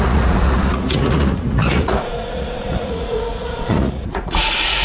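A few sharp knocks and clunks against a steel trailer, then, just after four seconds in, a steady rush of air as the WABCO raise/lower valve on a low-loader trailer's air suspension is turned.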